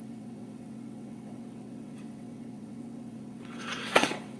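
Steady low hum, with a brief crinkle of a plastic clamshell lure package being handled near the end.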